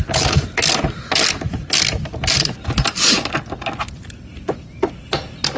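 Hand ratchet with a hex socket clicking in quick back-and-forth strokes, about two a second, as it unscrews the front wheel axle of a Kawasaki ZX6R; after about three and a half seconds it drops to a few scattered single clicks.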